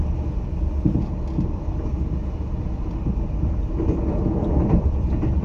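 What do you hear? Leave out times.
TGV high-speed train heard from inside the passenger car while running along the line.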